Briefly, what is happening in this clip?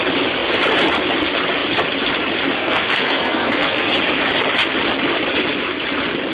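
Car engine heard from inside the cabin, its revs rising and falling as it drives, over steady loud road noise from the tyres on a wet, slushy road.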